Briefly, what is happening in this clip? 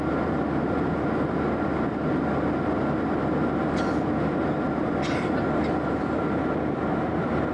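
Steady cabin noise of a Boeing 737-800 airliner in flight: a constant low rush of engines and airflow.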